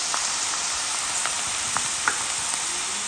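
Chopped onions and garlic frying in hot oil in a stainless steel pan: a steady sizzle with a few scattered crackles.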